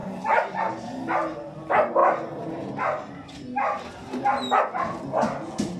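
Dogs barking: short repeated barks at about two a second, with no pause.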